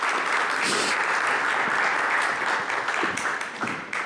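Audience applauding in a large hall, a steady patter of many hands clapping that dies away near the end.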